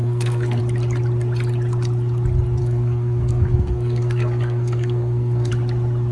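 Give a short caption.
Shallow river water trickling and lapping against the shoreline rocks over a steady low hum.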